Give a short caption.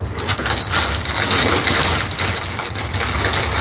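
A clear plastic zip bag being crinkled and rustled in the hands.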